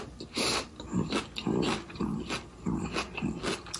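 A person chewing soft cooked squash: quiet, wet mouth sounds in short bursts, about two to three a second.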